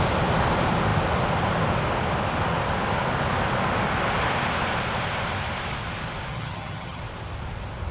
Madeira, Porto da Cruz - white caps
waves pulsing at the rocky beach of Porto da Cruz.
Portugal